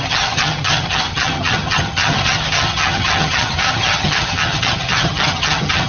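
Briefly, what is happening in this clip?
Carrot being grated on a stainless steel box grater.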